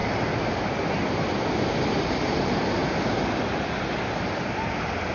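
Small sea waves breaking and washing up a sandy beach: a steady surf wash with no single crash standing out.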